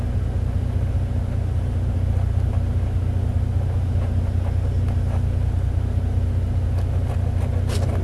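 Steady low rumble of a vehicle engine idling, heard from inside the cab.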